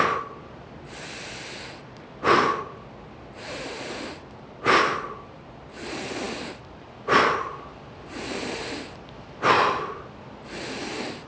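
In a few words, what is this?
breathing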